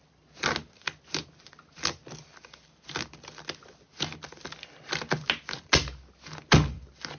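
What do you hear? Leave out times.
Hands squeezing and kneading thick pink slime, making dense clusters of sticky clicks and crackling pops.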